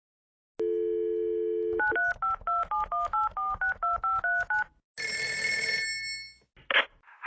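Telephone call being placed: a landline dial tone for about a second, then a quick run of about a dozen touch-tone (DTMF) dialing beeps, about four a second. Then a single ring of a telephone bell, cut short as the line is picked up.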